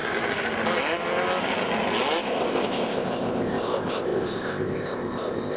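Engines of small 850 cc race cars running hard on the circuit, their pitch rising and falling as the cars accelerate and shift.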